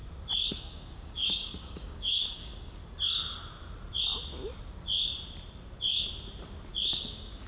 Krzywe, Krzywe, Poland - Bird ?
Bird calling. Recorded on Tascam DR 100 + micbooster Clippy XLR EM172